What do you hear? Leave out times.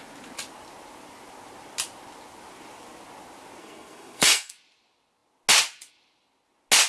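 HWS Type 26 revolver model gun firing caps: a few light clicks as the gun is handled.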